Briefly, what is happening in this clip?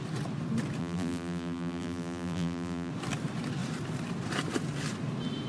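Outdoor ambience.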